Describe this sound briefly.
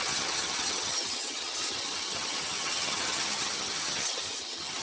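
Table saw running and cutting wooden hexagon pieces, trimming their edges to an equal size on a hexagon-cutting sled; its high whine dips briefly several times as the blade cuts.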